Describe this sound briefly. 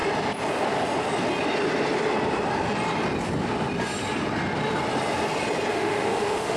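Double-stack intermodal container well cars rolling past at speed: a steady rumble of steel wheels on rail, with a steady wheel squeal running through it.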